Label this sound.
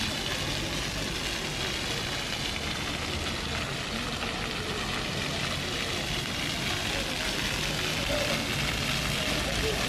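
fountain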